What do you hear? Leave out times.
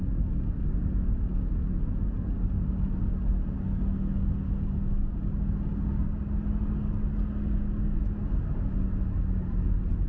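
Motor vehicle running at a steady speed: a constant engine hum that holds nearly one pitch, shifting only slightly, over a heavy low rumble of road noise.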